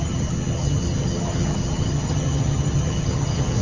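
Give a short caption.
Night insect chorus of crickets: steady high-pitched trills.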